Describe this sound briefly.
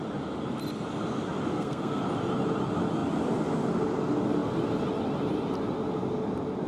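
South Western Railway Class 450 Desiro electric multiple unit running into the platform.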